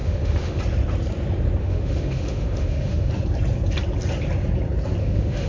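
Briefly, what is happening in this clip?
A steady low motor drone runs throughout, with scattered faint clicks over it.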